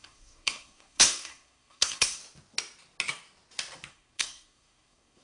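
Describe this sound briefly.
Tegu magnetic wooden blocks clacking as they snap together and are stacked.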